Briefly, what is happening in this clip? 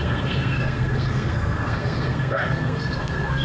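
A dog barking in the distance.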